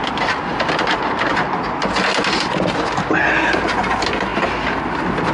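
Hands pushing a thin dashcam power cable in behind the plastic A-pillar trim and rubber door seal of a car, making irregular scratchy rustles and small plastic clicks. A short pitched sound comes about halfway through.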